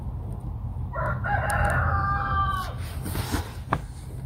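A rooster crowing once, a single held call of nearly two seconds about a second in. It is followed by a brief rustle and a sharp click.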